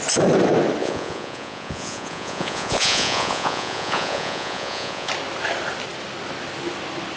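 Golf iron striking a ball off a hitting mat about two and a half seconds in: a sharp crack with a short hiss after it, then a few fainter knocks. A brief louder sound about half a second in comes before the strike.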